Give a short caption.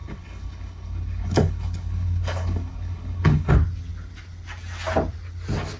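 Hands working fabric at a cutting table: shears cutting cotton and fabric pieces rustling as they are handled and tossed aside, with a few sharp knocks on the table.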